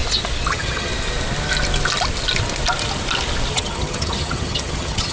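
Cooking oil poured in a thin stream into an iron kadai, trickling and splashing with scattered small plinks and drips.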